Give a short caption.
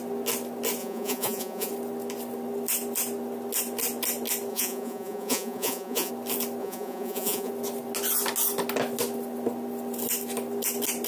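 Kitchen knife slicing red onions on a plastic cutting board.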